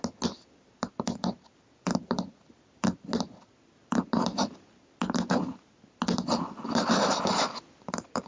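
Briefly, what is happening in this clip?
Long acrylic fingernails tapping and scratching on a glossy printed cover, close to the microphones.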